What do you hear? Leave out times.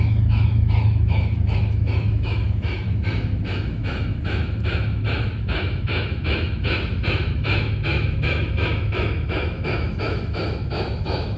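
G-scale LGB model train running on garden track.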